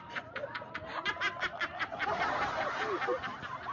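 Young women laughing in rapid, even bursts of giggles. About two seconds in the laughter grows louder and more tangled, as if several are laughing at once.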